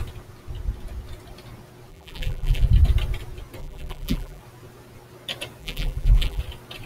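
Keys on a computer keyboard being typed, quiet clicks coming in short irregular bursts with brief pauses between them.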